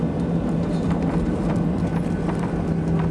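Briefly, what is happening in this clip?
Cabin noise of a Boeing 737-800 taxiing: its CFM56 engines running at low thrust with a steady low hum over a constant rushing noise. Scattered light clicks and rattles come and go.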